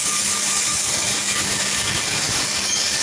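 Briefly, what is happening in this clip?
Holzher Streamer 1057 XL edgebanding machine running, its unit motors giving a steady hum under a high hiss.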